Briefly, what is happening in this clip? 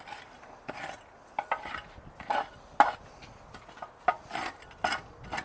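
Irregular scrapes, clanks and knocks of a metal tool and leftover charcoal lumps against the enamelled steel bowl of a Weber charcoal kettle, some ringing briefly, as spent coals are sifted from the ash.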